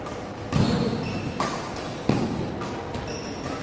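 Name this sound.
badminton racket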